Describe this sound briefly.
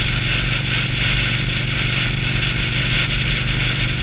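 Indian Scout V-twin motorcycle running steadily at highway speed, a low, even engine drone under a constant rush of wind and road noise on the handlebar-mounted microphone.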